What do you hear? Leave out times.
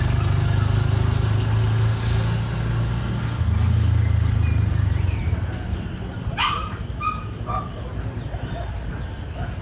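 Rural outdoor ambience.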